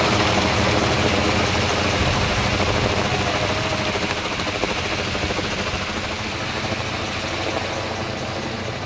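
Helicopter rotor and turbine noise, a steady low thrum, growing fainter through the second half.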